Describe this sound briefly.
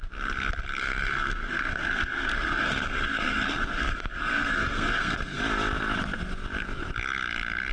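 Yamaha four-stroke dirt bike engine heard from the rider's seat, its revs rising and falling while riding a rough dirt trail, with frequent knocks and rattles from the bike going over bumps.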